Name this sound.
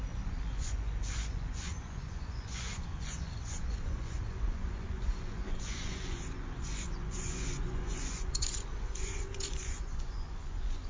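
spray can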